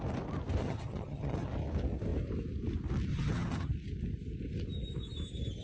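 Storm-force wind blasting a phone microphone: loud, distorted rumbling with constant crackling pops as the gusts overload it.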